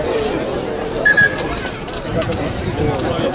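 Chatter from players' and spectators' voices at a rugby ground. About a second in, the referee's whistle gives a brief, high blast in two quick pulses, the loudest sound.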